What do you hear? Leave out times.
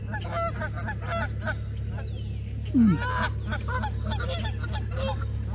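A flock of Canada geese honking, many short calls overlapping in quick succession.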